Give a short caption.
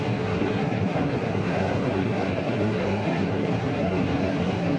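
Passenger train running along the line, heard from inside the carriage: a steady rumble and rush of wheels on rail.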